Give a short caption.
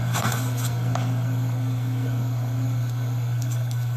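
Cardboard phone box handled and turned over in the hands: faint rubbing and rustling.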